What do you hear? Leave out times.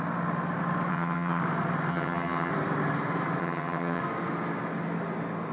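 Road-sealant spray tanker running.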